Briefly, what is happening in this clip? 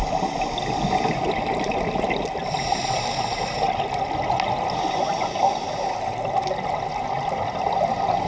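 Scuba divers breathing through regulators underwater, heard through a camera housing.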